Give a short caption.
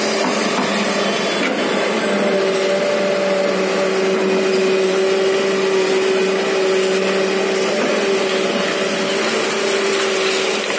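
Tata Hitachi hydraulic excavator's diesel engine running steadily under working load as it swings a full bucket of wet mud.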